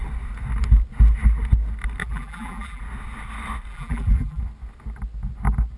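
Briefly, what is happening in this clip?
Close knocking, scraping and rubbing on a helmet-mounted action camera as it is swivelled on its mount, with dull thumps and low rumble.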